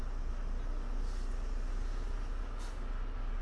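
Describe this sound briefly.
Diesel engine of a Volvo semi truck running with a steady low rumble, heard from inside the cab as the truck creeps forward at low speed.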